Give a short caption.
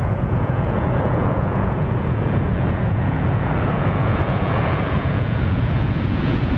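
Boeing 737-400's CFM56 turbofan engines spooling up for takeoff.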